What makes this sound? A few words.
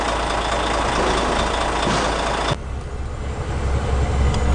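truck engine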